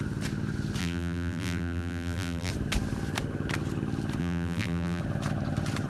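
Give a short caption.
An engine running steadily.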